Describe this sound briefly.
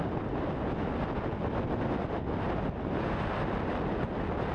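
Loud, steady wind rushing over the camera microphone of a bicycle riding downhill over snow, with a few faint knocks.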